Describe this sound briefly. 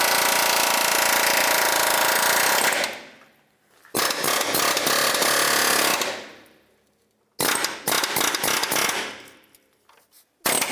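Air hammer (pneumatic chisel) hammering metal on metal in several bursts, knocking seized alignment adjustment washers and nuts off the control arm bolts.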